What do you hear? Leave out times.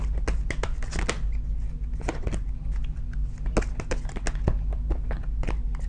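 A deck of tarot cards being shuffled by hand: a run of quick, irregular card flicks and slides, over a steady low hum.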